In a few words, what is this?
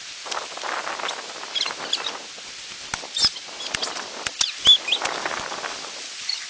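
shovel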